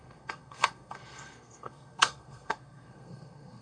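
A handful of light clicks and taps, the loudest about two seconds in, from plastic stamping supplies being handled and set down on a tabletop.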